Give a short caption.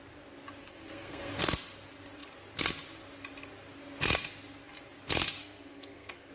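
Hand tools and parts being handled on a Yamaha VX 1050cc jet ski engine during its rebuild.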